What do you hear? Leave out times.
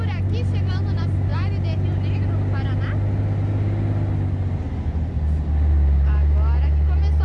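Scania 113H truck's inline-six diesel engine running under load, heard from inside the cab as a loud, steady low drone.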